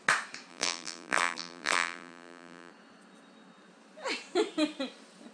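Hands clapping a quick beat, about seven claps in the first two seconds, then stopping. Near the end, a few short voice sounds from a young child.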